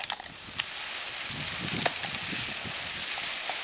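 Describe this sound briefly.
Woven plastic builder's bag being dragged along a tarmac lane behind a walking horse, faint.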